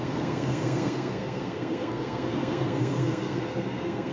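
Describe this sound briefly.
Bombardier R142 subway train pulling into an underground station: a steady loud rumble of its wheels on the rails, broken by a few short, high hisses.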